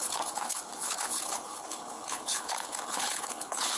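Irregular crackling and clicking handling noise right at a body-worn camera's microphone, as paper or clothing rubs and knocks close to it.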